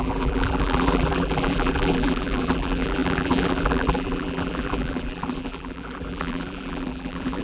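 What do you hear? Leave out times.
Riding noise of a mountain bike on a rough downhill trail.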